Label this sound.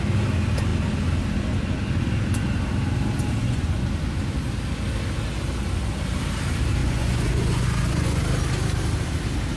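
road traffic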